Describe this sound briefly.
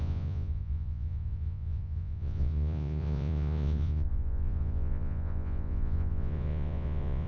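ATV engine revving up and down as it pushes through mud and water.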